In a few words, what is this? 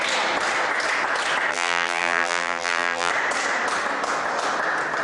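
crowd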